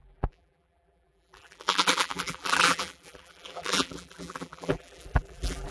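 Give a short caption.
A plastic mailer envelope being opened and its cellophane-wrapped contents pulled out: two sharp clicks.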